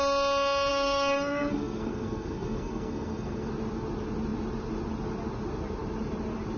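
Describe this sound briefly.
Indian Railways WAP-7 electric locomotive sounding its air horn.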